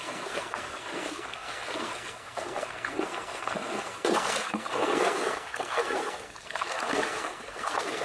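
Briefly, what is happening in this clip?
River water splashing with each step of a person wading knee-deep, in a steady walking rhythm.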